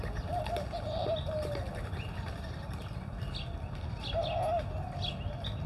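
Dove cooing in two phrases of several notes each, the first about half a second in and the second around four and a half seconds, with short high bird chirps scattered through.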